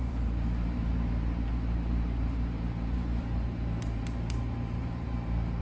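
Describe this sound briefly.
Steady low machine hum that holds an even level throughout, with a few faint ticks scattered through it.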